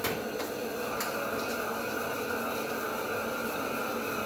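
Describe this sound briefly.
Steady rushing noise of a high-flame gas wok burner and the kitchen exhaust hood, with scattered clanks and scrapes of metal utensils against a wok during stir-frying.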